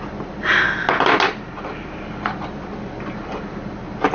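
Small hard objects handled by hand: a quick clatter of clicks and knocks about a second in, then a few fainter taps and clicks.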